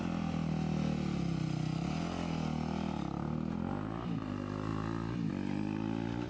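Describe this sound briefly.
Small vehicle engine running loud and revving, its pitch rising and falling again and again.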